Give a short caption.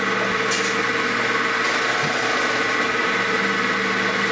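Automatic fish cake machine running with a steady motor hum, over the continuous hiss of fish cake patties frying in the oil bath. A few faint clicks now and then.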